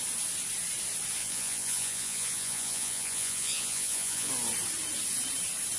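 Steady even hiss of background noise, with a faint voice heard briefly about four and a half seconds in.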